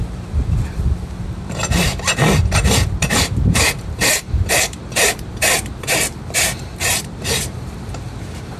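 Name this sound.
hoof rasp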